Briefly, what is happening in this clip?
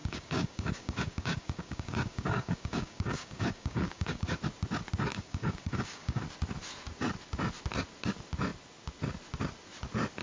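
Ballpoint pen writing on paper, close to the microphone: a quick run of short scratching strokes and taps as each character is written.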